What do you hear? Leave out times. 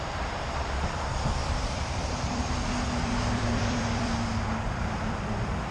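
Wind rumbling on the microphone over a steady rushing hiss.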